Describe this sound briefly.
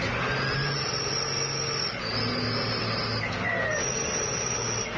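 Heavy diesel engines running steadily: a tracked excavator and a stuck dump truck. A high thin whine comes and goes over the engine noise.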